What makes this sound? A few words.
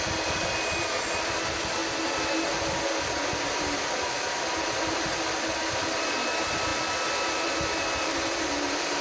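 electric drill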